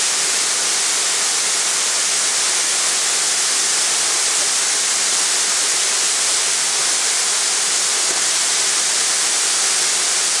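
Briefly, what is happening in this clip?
Waterfall pouring into a plunge pool: a steady, even rush of falling water that does not change.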